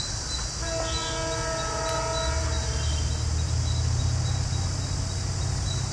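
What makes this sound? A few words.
diesel locomotive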